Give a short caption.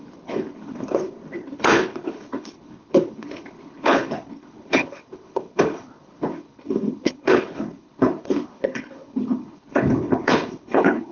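Irregular clicks and knocks of metal parts inside an Apple Mac Pro case being handled and seated, with a screwdriver working screws as the memory cage is fixed down. A few knocks stand out louder among the lighter clicks.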